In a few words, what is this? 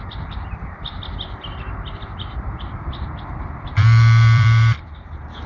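chirping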